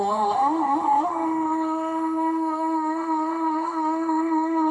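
A man chanting the sela, the Turkish Islamic salutation to the Prophet, through loudspeakers. He sings one long melismatic note that turns and wavers for about a second, then holds steady for about four seconds before turning again near the end.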